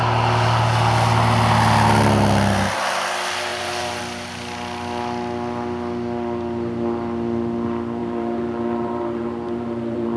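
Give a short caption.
Light propeller airplane landing: its engine grows louder as it comes in low.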